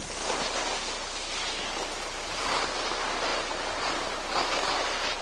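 Skis hissing and scraping over packed snow, swelling in surges about every two seconds, with wind rushing over the camcorder microphone.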